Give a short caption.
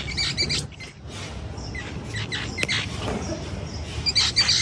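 Clusters of short, high chirps and rustles, coming and going.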